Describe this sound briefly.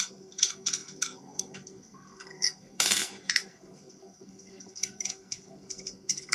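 Irregular metallic clicks and scrapes of a metal hand tool working against the aluminium valve head of a GOMCO 3060 diaphragm suction pump, picking out caked dirt that has clogged its flapper valve and left the pump weak.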